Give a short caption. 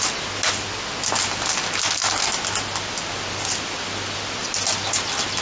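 Handling of stationery on a desk: a notebook and a zippered pencil case are set down and the case is unzipped to take out a pen, giving scattered taps, clicks and rustles with a zip pulled.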